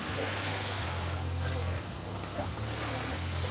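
Wakeboard tow boat's inboard engine idling, a low steady hum.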